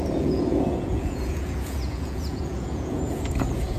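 Outdoor ambience: a steady low rumble with a few faint bird chirps, and a light click near the end.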